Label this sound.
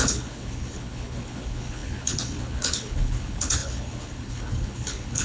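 clicks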